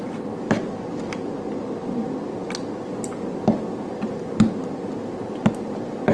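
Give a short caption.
Metal spoon stirring and poking slime on a paper plate, making faint, irregular clicks and taps, about eight in all.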